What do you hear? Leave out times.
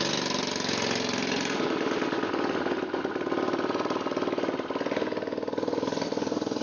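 Modified Predator 212cc single-cylinder four-stroke engine on a John Deere mower go-kart, running hard and revving up and down as the kart is driven.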